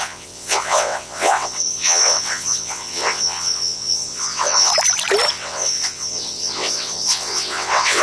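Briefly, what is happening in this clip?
Water trickling and splashing in irregular, uneven spurts, with a songbird calling high over it a few times: clusters of quick descending whistles and a held high trill.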